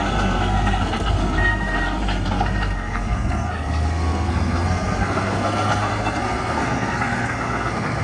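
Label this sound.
reversing alarm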